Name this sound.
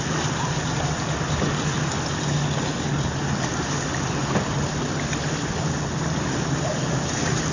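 motorboat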